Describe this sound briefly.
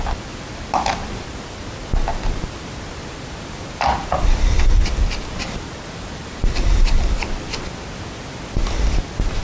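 Hand screwdriver turning screws into the plastic switch housing of a central vacuum hose handle: irregular short clicks and brief scrapes with pauses between them, along with handling of the plastic handle.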